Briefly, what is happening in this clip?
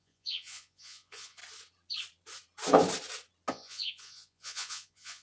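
Paintbrush dipped and knocked in a galvanized metal bucket of limewash and brushed over a plaster wall: scattered knocks.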